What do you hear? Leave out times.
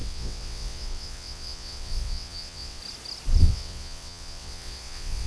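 Insects chirring steadily in a high, pulsing buzz.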